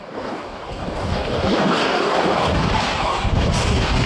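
Waves washing and water splashing at the shoreline, with wind buffeting the microphone; the noise swells over the first couple of seconds and then stays up.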